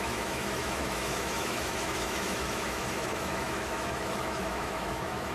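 Steady hiss of bean sprouts and vegetables cooking in a stainless pan on the stove, over a steady mechanical hum.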